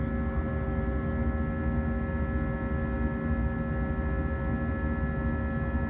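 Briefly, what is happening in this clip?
Airbus A320-232's IAE V2500 turbofan engines and airflow during the climb after takeoff, heard inside the cabin: a steady drone with several steady whining tones over it.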